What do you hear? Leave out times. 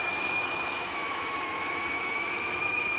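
Electric motor and gear drive of a 1/10-scale HB-R1002 Bronco RC crawler whining under load as it churns through thick, sticky mud, the pitch wavering with the throttle.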